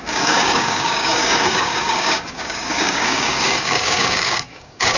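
Coffee grinder grinding roasted coffee beans: a dense, gritty grinding that stops about four and a half seconds in, with one short burst just after.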